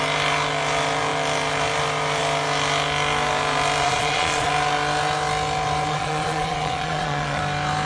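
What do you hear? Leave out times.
Mitsubishi Pajero engine pulling hard under load up a snowy track, held at steady high revs.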